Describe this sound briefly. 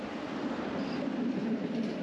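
Road traffic at a busy city intersection.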